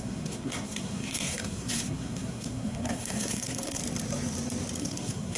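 Fast Fuse adhesive applicator being run along the edge of cardstock, making a faint rubbing hiss with a few light clicks, over a steady low hum.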